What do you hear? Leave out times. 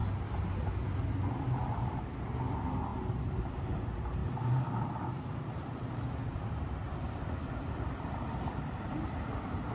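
Downtown street traffic, cars passing steadily.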